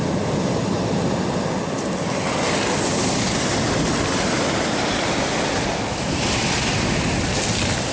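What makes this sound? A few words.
ocean surf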